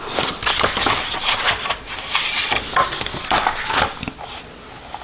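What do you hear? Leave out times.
Paper notebook refill and leather notebook cover being handled.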